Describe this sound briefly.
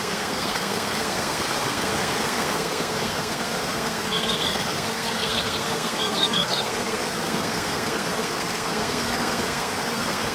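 Rushing water of a large waterfall, loud and steady.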